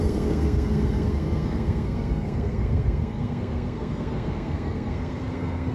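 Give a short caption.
Pair of Class 319 electric multiple units pulling out of a station and passing close by.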